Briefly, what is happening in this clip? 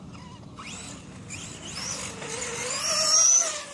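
Electric RC monster truck's brushless motor whining, its pitch rising and falling as it speeds up and slows down, with tyre noise on asphalt.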